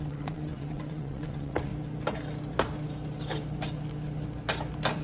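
Irregular light clicks and taps of kitchen utensils and containers against a pot while seasoning a tomato sauce on the stove, over a steady low hum.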